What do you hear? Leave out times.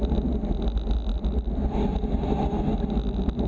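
Steady low rumble of wind buffeting the microphone of a camera on a road bicycle riding at race speed in a pack, with road and tyre noise mixed in.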